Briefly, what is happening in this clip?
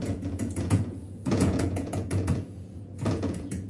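A metal fork pricking rolled-out yeast pizza dough, its tines tapping on the metal baking tray beneath in quick runs of clicks with short pauses between them. The dough is being docked with holes so it won't puff up.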